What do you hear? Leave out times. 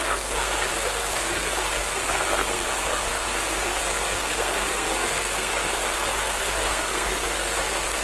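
Steady radio static: the hiss of a receiver tuned to the International Space Station's 145.8 MHz voice downlink while no voice is on the channel, between the astronaut's transmissions.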